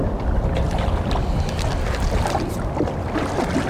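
Wind buffeting the microphone, a steady low rumble, with a few light clicks and knocks over it.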